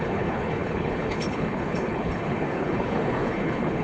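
Passenger train running, heard from aboard the coach: a steady, loud rumble of wheels and coach noise.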